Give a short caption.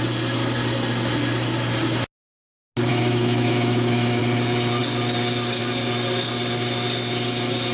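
Bandsaw running steadily while cutting plywood, a cutting hiss riding over the motor hum and coming and going as the wood is fed through the blade.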